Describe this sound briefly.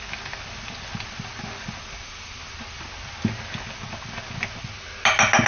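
A whisk beating pancake batter in a bowl.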